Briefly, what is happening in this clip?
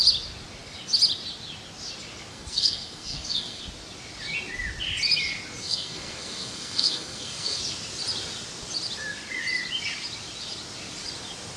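Small garden songbirds chirping, with short, high calls in quick, irregular runs and a few lower, sliding calls now and then.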